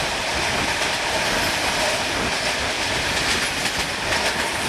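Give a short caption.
Passenger train hauled by an LDH diesel-hydraulic locomotive running at speed, heard close to the locomotive: wheels clattering over the rails in a steady rush of noise.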